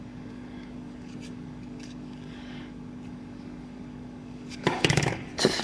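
Hard plastic clacking and rattling in two quick bursts about five seconds in, as a car dashboard switch panel and a USB socket housing are handled and knocked against a table, over a steady low hum.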